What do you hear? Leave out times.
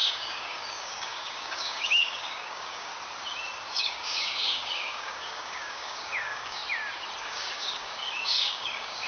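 Birdsong ambience: several small birds chirping and twittering.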